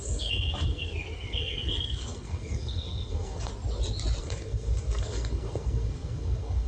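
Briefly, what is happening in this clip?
Small birds chirping and warbling in short, high calls, mostly in the first two-thirds, over a steady low rumble.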